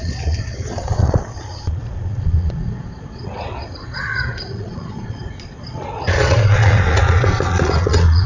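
Beaten egg frying in hot sesame oil in a small pan over a wood fire: a crackling sizzle with a low rumble, louder and busier with pops from about six seconds in.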